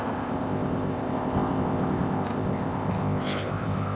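Road traffic noise: a steady rush of passing vehicles that swells slightly toward the middle.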